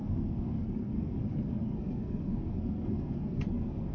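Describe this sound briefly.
Steady low rumble of road and engine noise inside a moving car's cabin.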